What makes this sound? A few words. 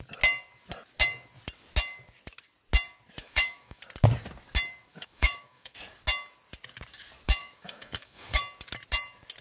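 torque wrench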